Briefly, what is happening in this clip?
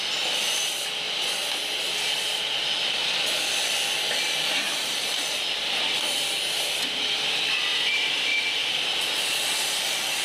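Steady mechanical noise with occasional metallic clinks and knocks.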